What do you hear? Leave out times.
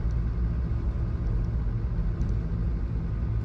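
Land Rover Defender 90 Td5's 2.5-litre five-cylinder turbodiesel and road noise heard from inside the cabin on the move.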